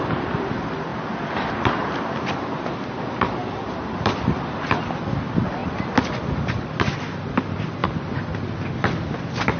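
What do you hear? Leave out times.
A basketball bouncing on an outdoor concrete court as it is dribbled.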